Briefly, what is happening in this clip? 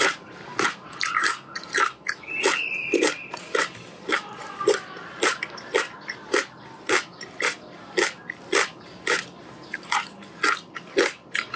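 Close-up crunching and chewing of frozen passion fruit pulp with its seeds.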